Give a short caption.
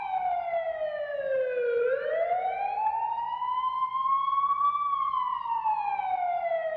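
Emergency vehicle siren in a slow wail: the pitch climbs in a curve.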